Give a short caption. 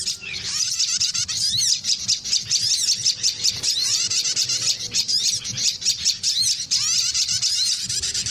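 Dense, unbroken chattering and chirping of many small songbirds, a mixed bird-lure call track of noisy sooty-headed bulbuls combined with sunbird and prinia calls. A low steady hum runs underneath.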